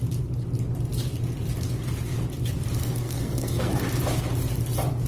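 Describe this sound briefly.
Cellophane wrappers on cinnamon disc hard candies crinkling in scattered small clicks and crackles as they are unwrapped, over a steady low hum.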